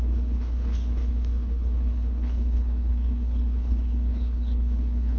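Steady low hum of workshop room tone, with a few faint clicks and some faint high chirps.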